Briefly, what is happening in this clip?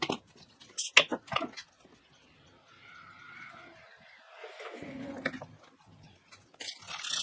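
Hand-sanding a small hardwood part with abrasive sanding sticks: bursts of rasping back-and-forth strokes, with scattered sharp taps and knocks of wood and tool on the workbench.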